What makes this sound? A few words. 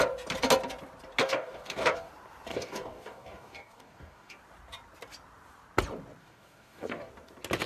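climbing footsteps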